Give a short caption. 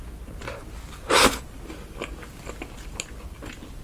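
Bites and chewing of a monaka ice-cream sandwich, sweet-corn ice cream in a wafer shell that the eater calls soggy.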